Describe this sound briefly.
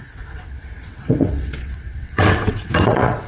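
ARP chromoly steel head studs and nuts clinking against one another and knocking on a wooden bench as they are handled and wiped in a towel. A few scattered clinks.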